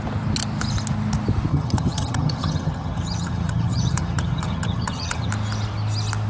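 Screwdriver backing out small Phillips screws from a plastic umbrella hub cap: scattered light clicks and taps of metal on the screws and plastic. A low steady hum comes in about three seconds in.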